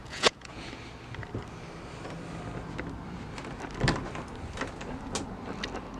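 Scattered sharp clicks and knocks inside a motorhome as someone moves through it, the loudest about half a second in and several more in the second half, over a faint steady background.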